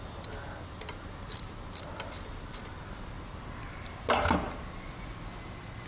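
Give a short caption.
Scattered knocks, clicks and thumps of hands and tools on pump parts as the wet end of a Taco FI series pump is worked out of its casing. Light ticks come first.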